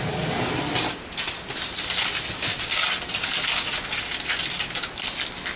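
Green painter's masking tape being pulled off its roll and pressed along a cabinet edge: a run of crackly rips and rustles starting about half a second in and fading out in the last second or so.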